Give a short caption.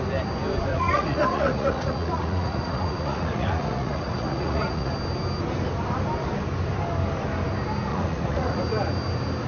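Steady low machinery hum from the riverboat with faint passenger chatter.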